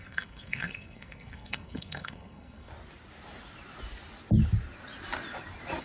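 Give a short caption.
Tea poured from a glass French press into a small glass cup, trickling and dripping, amid sharp clinks of glass and a couple of dull knocks as the pot and cups are handled and set down.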